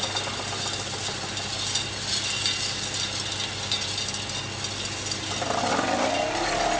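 CZM EK200 piling rig with its vibro flot running, a steady machine hum. About five and a half seconds in, a wavering whine that rises and falls in pitch joins as the probe is lowered toward the stone-filled hole.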